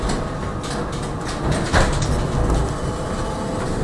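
Cabin noise of a tram: a steady low rumble of the running gear on the rails, with scattered clicks and a sharper knock about two seconds in.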